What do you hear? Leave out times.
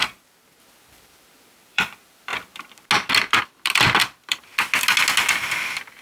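LEGO Technic plastic parts clicking, clattering and snapping as they are handled and fitted together, in separate bursts of taps with short quiet gaps between them.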